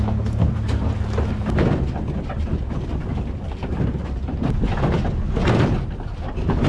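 Car driving slowly over a rough dirt and gravel track: a low engine hum with tyres crunching over stones, and several loud jolting thumps as it goes over bumps.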